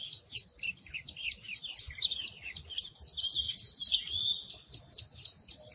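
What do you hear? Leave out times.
Plain prinia calling: rapid runs of sharp ticking notes mixed with chattering, warbled notes.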